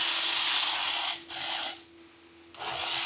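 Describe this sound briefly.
Hand-held immersion blender running in a steel pot of milk and chopped mango.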